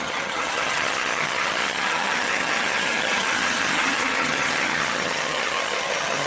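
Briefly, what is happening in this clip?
Model steam locomotive and train running on the layout track: a steady mechanical whir and clatter of the motor, gears and wheels on the rails.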